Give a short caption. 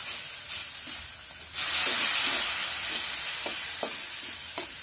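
Onion and ground spices sizzling in hot oil in an iron kadai, stirred and scraped with a metal spatula.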